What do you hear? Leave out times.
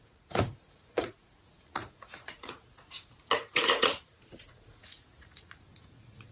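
Thick slime being peeled out of a plastic tub and pressed by hand, giving irregular sticky clicks and pops, along with the light knocks of the plastic tub being handled.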